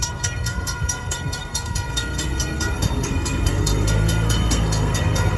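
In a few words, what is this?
crossing bell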